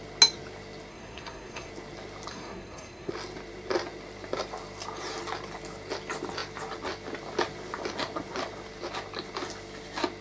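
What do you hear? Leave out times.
Metal forks and spoons clinking and scraping on plates and glass bowls, with quiet chewing between.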